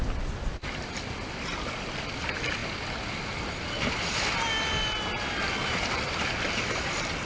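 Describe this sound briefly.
Water rushing and lapping along a kayak's hull as it moves down the creek, a steady even wash.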